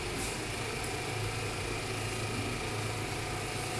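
A steady low mechanical hum with a light hiss, even in level.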